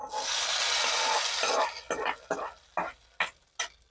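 Hot sesame-oil tempering of mustard seeds, curry leaves and dried red chillies poured onto tomato chutney in a steel bowl, sizzling hard for about a second and a half. Then several short, separate clatters of the ladle against the bowl.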